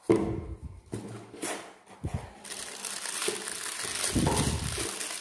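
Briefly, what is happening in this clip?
Thin clear plastic bag crinkling as it is worked open and pulled off a wristwatch, with a few soft bumps of handling.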